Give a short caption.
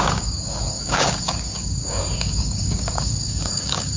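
Steady, high-pitched insect chorus, a shrill drone in two pitches.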